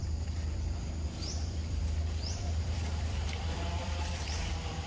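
Outdoor ambience: a steady low hum, with short high rising chirps recurring every second or so and a few faint ticks.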